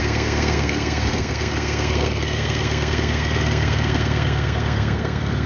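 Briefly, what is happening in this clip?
Engine of a small open ride-on vehicle running steadily as it drives across grass, with a broad rushing noise of wind and movement over it.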